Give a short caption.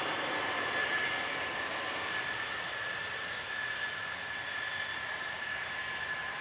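Bombardier Challenger 350 business jet's twin Honeywell HTF7350 turbofans whining as it rolls down the runway, with a steady high whine over a jet rush. The sound fades steadily as the jet moves away.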